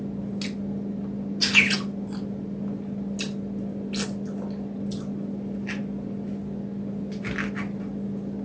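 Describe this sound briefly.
Eating boiled Dungeness crab by hand.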